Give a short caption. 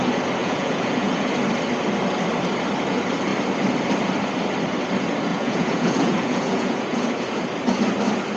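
Steady city street background noise: a continuous wash of traffic and urban hum with no distinct events.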